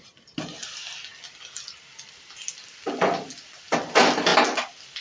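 Lid lifted off a covered aluminium kadhai about half a second in, letting out the sizzle of potatoes and pointed gourd frying in oil. Two louder bursts of metal clatter and sizzle follow at about three and four seconds as the lid and pan are handled.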